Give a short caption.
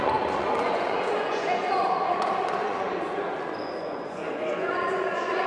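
Sound of a women's basketball game in a large hall: the ball bouncing on the hardwood court amid voices calling out on and around the court.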